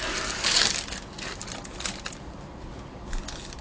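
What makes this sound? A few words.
card pack wrapper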